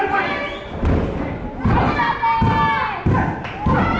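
Wrestlers' bodies hitting the ring mat: several heavy thuds in quick succession from about a second in.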